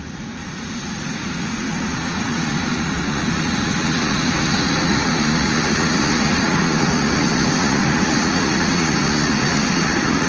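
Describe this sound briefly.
General Electric J-85-17 turbojet in a 1940 Ford pickup, running loudly with a steady rush and a high whine that rises slowly.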